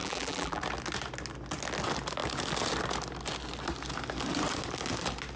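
A family-size Oreo package being torn open: its plastic wrapper and foil inner liner crinkling and tearing in a dense run of crackles.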